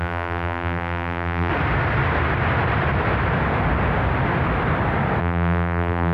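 Jet engine roar from a landing Airbus A330-200 with Rolls-Royce Trent 700 engines during its rollout after touchdown, swelling about a second in to a peak around three seconds, then easing slightly.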